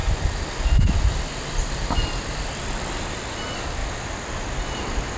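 Wind buffeting the microphone in uneven low gusts, with one louder thump about half a second in. Behind it runs a steady faint high hum of insects, with a few short high chirps.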